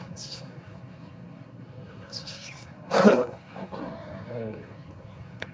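Small birds chirping on and off. About three seconds in comes one short, loud burst of noise, the loudest sound here.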